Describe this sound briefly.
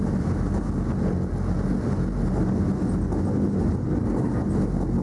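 Leopard 2 tank's V12 diesel engine and tracks running steadily while the tank drives, heard loud and close from on board.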